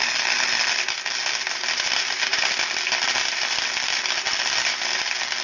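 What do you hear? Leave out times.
Electric arc welder crackling and sizzling steadily while a bead is run along a crack in a rusty steel siren horn.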